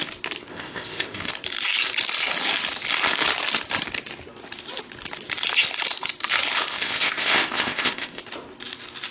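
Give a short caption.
Foil wrappers of 2018 Bowman Chrome baseball card packs crinkling and tearing as the packs are ripped open one after another, in repeated bursts with short pauses between.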